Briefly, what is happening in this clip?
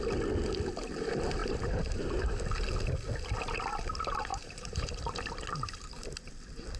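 Underwater sound from a submerged camera: muffled rushing and gurgling of water around the housing.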